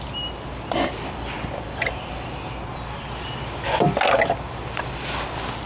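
Silicone spatula spreading thick lemon pie filling over blueberries in a foil pan liner. It makes soft scrapes and taps against the foil about once a second, with a louder cluster about four seconds in.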